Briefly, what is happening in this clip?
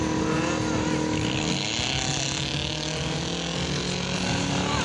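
Off-road competition buggy's engine running under load as it climbs a steep dirt bank, with voices of onlookers over it.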